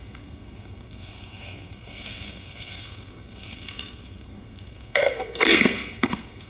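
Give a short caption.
Plastic container handled with sharp clicks and knocks as its lid comes off.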